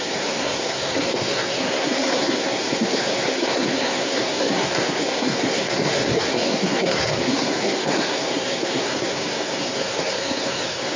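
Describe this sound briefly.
River water flowing: a steady rushing of the current.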